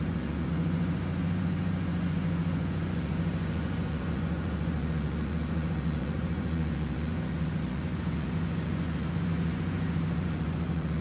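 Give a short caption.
Large sawmill band saw running with a steady low drone and an even hiss as its blade cuts lengthwise through a dry tamarind log.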